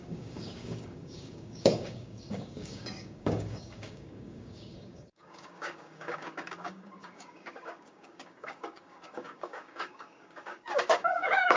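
Two sharp knocks and a few softer taps, like tiles being tapped down during floor tiling, then faint scattered clicks, with birds calling near the end.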